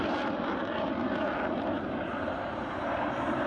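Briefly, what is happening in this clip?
F-16 fighter jet in flight with its engine in afterburner: a loud, steady jet noise.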